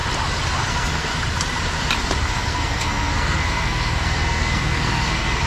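An engine running steadily at an even, low speed, a continuous low rumble with a faint steady whine on top.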